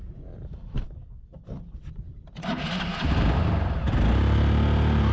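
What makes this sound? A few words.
motorcycle engine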